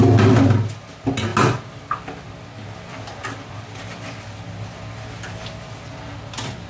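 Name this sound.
kitchen sink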